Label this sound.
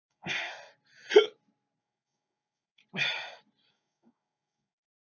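hiccup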